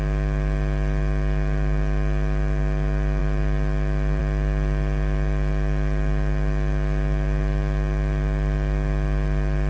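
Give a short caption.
Loud, steady electrical mains hum: a buzz with many overtones that does not change at all. No voice comes through, even though a lecture is going on, which points to a faulty audio feed that is recording hum in place of the microphone.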